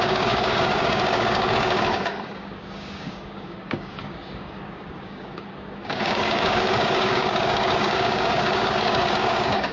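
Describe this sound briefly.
Sewing machine running a zigzag stitch through a pico (rolled-hem) foot, hemming a saree edge.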